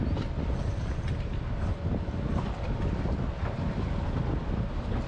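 Wind buffeting the microphone on an open boat at sea: a steady low rumbling rush, with a faint steady hum underneath.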